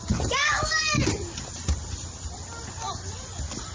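A young child making high-pitched wordless vocal sounds: two squeals about half a second in, each rising then falling in pitch, then a few softer ones later, with light knocks.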